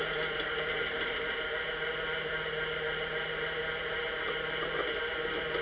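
Vehicle engine running with a steady, even drone.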